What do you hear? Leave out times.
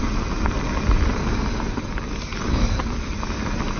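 Mountain bike riding a dirt trail: tyres rolling over dirt and rock, with frequent knocks and rattles from the bike over bumps and wind rushing on the chest-mounted action camera's microphone.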